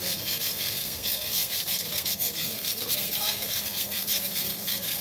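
Hot karahi curry sizzling and crackling in a steel karahi, a dense run of fine crackles, with faint voices in the background.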